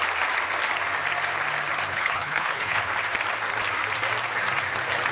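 Large audience applauding in welcome, a dense steady clapping with a low steady tone underneath from about half a second in.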